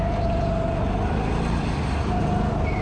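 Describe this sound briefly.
Go-kart motor heard on board while driving laps, its pitch climbing and dropping over and over as the kart speeds up and slows for corners, over a steady noisy drone.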